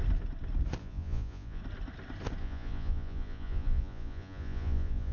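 Tractor engine running with a deep, uneven rumble, two sharp knocks about a second and two seconds in.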